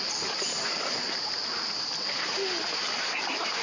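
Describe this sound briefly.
Insects droning in one steady, high, faint tone, with scattered soft rustles and clicks.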